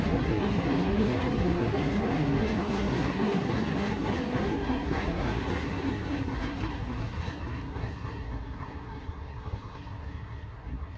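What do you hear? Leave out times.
Ferromex freight train of boxcars rolling past, the wheels clicking over the rail joints.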